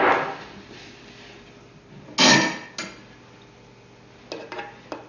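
Plywood cabinet panels handled on a stone countertop: a scrape as a panel is lifted, a louder scrape and knock about halfway through, then a string of short clicks and knocks near the end as a bar clamp is fitted over the box.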